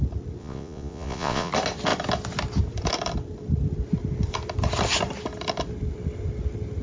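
A plastic DVD case handled and turned over in the hand: scattered clicks and a few short rubbing scrapes, over a faint steady hum.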